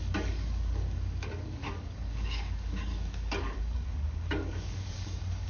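Italian sausages and onions sizzling on a Blackstone flat-top griddle, a steady hiss with a low hum beneath. About six short clicks or taps come at irregular intervals.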